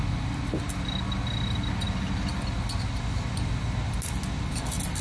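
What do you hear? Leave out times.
Small scattered metallic clicks and ticks of steel forceps and thin wire as the wire is twisted tight around a dental arch bar on a plaster model, over a steady low hum.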